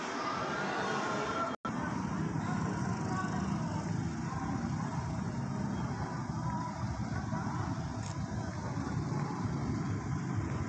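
Restaurant crowd chatter for about two seconds, broken by an abrupt cut. Then a steady outdoor street hum of passing traffic with distant voices.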